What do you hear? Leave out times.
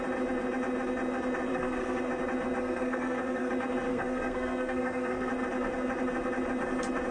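Vibration therapy apparatus running under a person's knees, its motor giving a steady, even hum with a clear overtone as it shakes the legs.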